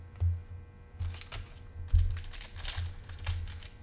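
Foil wrapper of a trading card pack crinkling and being torn open by hand, a run of crisp crackles starting about half a second in, with low bumps of handling against the table.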